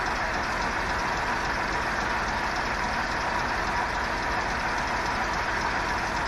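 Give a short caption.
Heavy diesel engine of an LTMG LT955 wheel loader running steadily, with a low knocking rumble.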